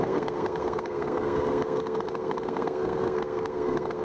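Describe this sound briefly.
Ported 30.5cc Zenoah two-stroke gas engine of a 1/5-scale Losi 5T RC truck idling steadily, with a rapid even firing rattle.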